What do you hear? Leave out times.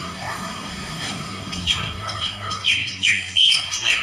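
Oriental magpie-robin (kacer) singing.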